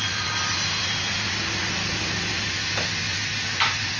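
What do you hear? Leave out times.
Steady hiss of a lampworking glass torch over a low, even hum, with a few sharp clinks of glass rods and tools.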